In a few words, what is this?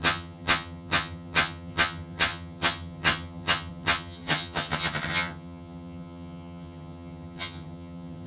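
hammer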